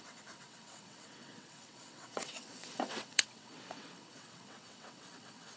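Pencil drawing on lined notebook paper: faint scratchy strokes, with a few louder strokes around the middle, one a sharp click.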